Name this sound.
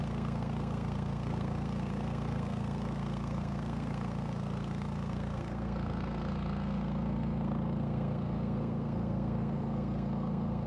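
boat engine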